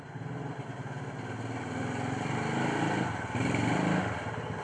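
A small engine running, growing louder about three seconds in and shifting in pitch before easing off.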